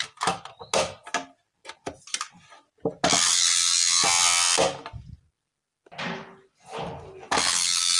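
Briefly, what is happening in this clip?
Homemade pencil-box security alarm buzzing harshly in several loud bursts.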